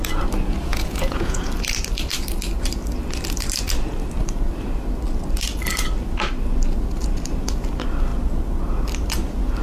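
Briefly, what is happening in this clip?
Hands pulling apart a large soy-marinated crab: the shell and legs crack and snap in scattered sharp clicks.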